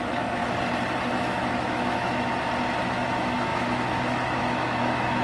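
IH Farmall 806 tractor's engine running at a steady speed, an even hum that does not rise or fall.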